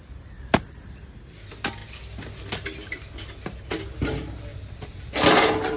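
A hoe chopping into loose garden soil once, about a second in, followed by a few lighter knocks; near the end a short, loud rustling burst.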